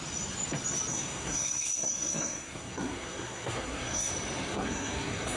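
A train rolling slowly on the track, its wheels squealing in high, wavering tones against the rails, with sharp clacks about once a second as the wheels pass over rail joints.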